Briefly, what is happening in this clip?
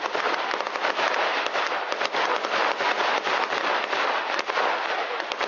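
Fireworks display: aerial shells bursting in a continuous barrage, a dense unbroken mass of crackling and popping.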